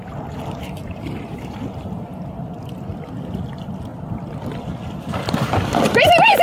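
Water lapping at a kayak's hull with wind on the microphone, steady for about five seconds; then a rushing splash builds near the end as a dog leaps from the bow into the water.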